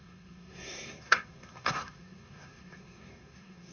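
Small handling sounds of a chainsaw's plastic oil tank, its Tygon line and a pair of forceps being worked by hand: a soft rustle about half a second in, then two sharp clicks about half a second apart.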